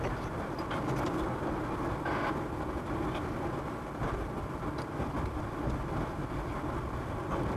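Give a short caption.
Car road and engine noise inside the cabin, a steady rumbling hiss with occasional light clicks and knocks.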